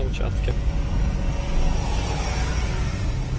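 Steady low rumble of a motor vehicle, with a hiss swelling and fading around the middle.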